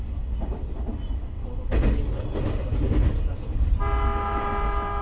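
Electric train standing at a platform with a low steady rumble. A rush of hissing noise comes about two seconds in, then a steady horn-like tone starts about four seconds in.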